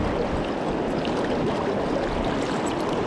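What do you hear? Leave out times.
Shallow river flowing over cobbles in a steady rush around wading legs.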